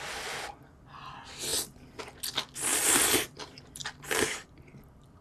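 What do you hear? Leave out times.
Instant ramen noodles being slurped from the bowl in a string of short slurps, with chewing in between.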